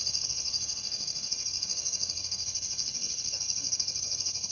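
A dense chorus of cicadas singing: a steady, high-pitched, shrill drone with a fast pulsing texture.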